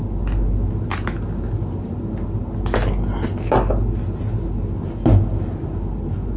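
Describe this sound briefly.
Hands handling a new product box and its packaging during unboxing: scattered taps, knocks and rustles.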